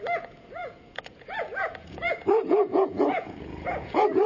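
Guard dog barking at an approaching stranger during a protection test: a few separate barks at first, then from about halfway through rapid, nearly continuous barking.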